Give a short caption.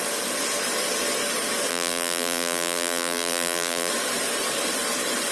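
Water spraying from the nozzles of a model automated car-wash station onto a toy car inside a clear plastic enclosure, with its pump running steadily.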